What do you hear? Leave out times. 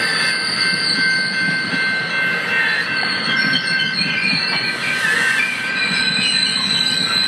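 Bilevel commuter coaches rolling past close by.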